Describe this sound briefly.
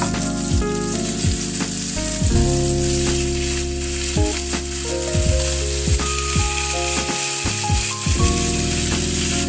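Marinated chicken pieces frying in hot oil in a frying pan, a steady sizzle, with scattered sharp clicks of metal-and-nylon tongs as pieces are laid in and turned.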